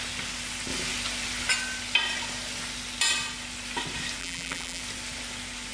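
Cubed potatoes frying in oil and masala in a stainless steel pot, sizzling steadily, as a metal spoon stirs them. The spoon clinks and scrapes against the pot a few times between about one and a half and four seconds in.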